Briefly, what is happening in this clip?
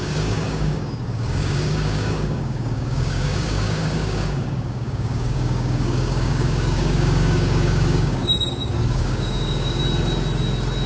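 Forklift engine running steadily as the mast is lowered to tilt a vertical baler over.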